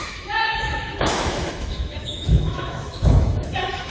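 Badminton doubles rally in an echoing sports hall: shuttlecock strikes, shoes squeaking and thudding on the court floor, and players' voices as the point ends.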